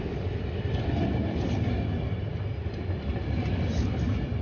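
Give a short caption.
Electric passenger train, a CFR 060-EA locomotive and its coaches, passing close by.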